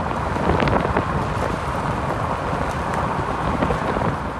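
Wind buffeting the microphone over the steady rumble of a car driving along a road.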